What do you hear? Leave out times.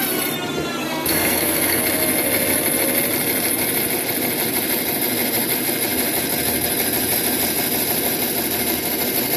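Bandsaw running and cutting into a thick wooden slab, a steady high whine over the rasp of the blade in the wood.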